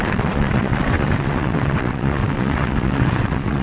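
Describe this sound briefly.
Road and wind noise of a car driving at motorway speed.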